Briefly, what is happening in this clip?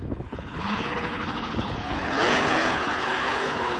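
Drag-race car engine launching and accelerating hard down the strip.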